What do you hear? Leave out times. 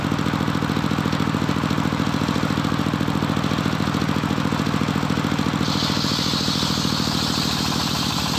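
Homemade engine-driven circular sawmill running steadily while ripping johar wood.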